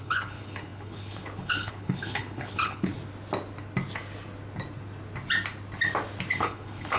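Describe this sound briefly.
Small wooden hand roller worked over bread dough on a countertop.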